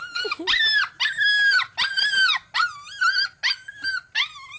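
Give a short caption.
Puppy whining and crying.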